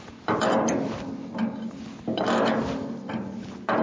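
Pipe wrench knocking and clanking on the top cap of a heating oil tank as the cap is forced loose: three sharp metallic knocks about a second and a half apart, each ringing briefly.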